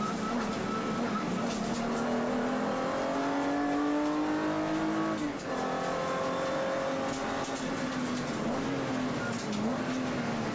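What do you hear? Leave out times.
Volkswagen Vento VR6 race car's VR6 engine heard from inside the cabin at racing speed, its revs climbing and dropping repeatedly through gear changes.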